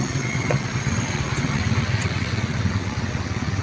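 An engine running with a steady low rumble, and a few faint clicks over it.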